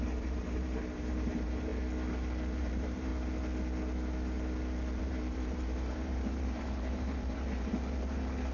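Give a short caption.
Side-by-side ATV engine running steadily as the machine cruises along a paved road, with a strong low drone and an even engine note heard from the driver's seat.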